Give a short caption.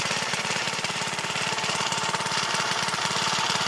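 Montgomery Ward E2 Hummer air-cooled kick-start engine running steadily, with rapid, even firing and no missed beats.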